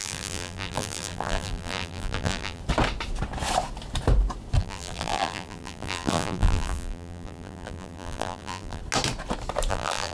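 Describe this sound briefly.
Hands tearing open the wrapping of a Bowman's Best baseball card hobby box and handling the cardboard: irregular tearing and crinkling rustles with sharp little clicks and taps, fairly faint.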